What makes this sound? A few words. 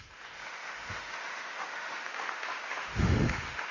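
applause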